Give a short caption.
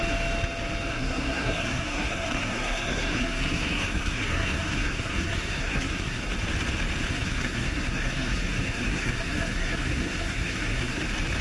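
UH-1Y Venom helicopter in flight, its twin turboshaft engines and rotors making a steady, loud noise heard through the open gunner's door, with faint whining tones that come and go.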